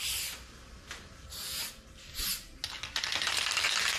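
White Flex Seal aerosol can: a few short hissing sprays, then a fast, dense rattle over the last second, like the can being shaken.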